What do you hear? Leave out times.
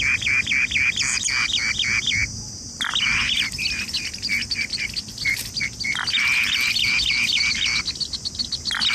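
Asian green bee-eater nestlings begging: fast trains of short chirps that stop and start again several times.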